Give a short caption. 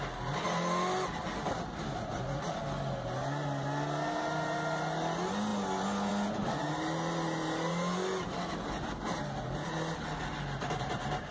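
Rallycross car engine heard from inside the cockpit, revving up and falling back again and again as the car is driven hard through the gears and corners.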